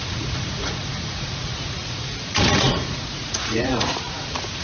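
A sharp clatter about two and a half seconds in, followed by a few lighter knocks, as things are handled in a steel Husky storage cabinet and its door is worked.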